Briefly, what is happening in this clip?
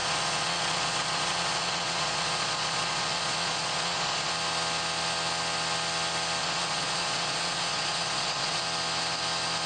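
Small milling machine running steadily.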